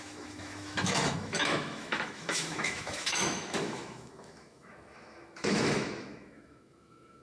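Elevator doors clattering with a run of sharp knocks and rattles, then shutting with one loud bang about five and a half seconds in.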